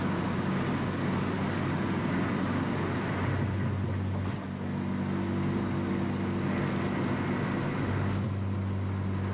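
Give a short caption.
Inside the cabin of a turbocharged B20 VTEC Honda Civic EG hatchback cruising on the freeway at about 55 mph: a steady engine drone under road noise.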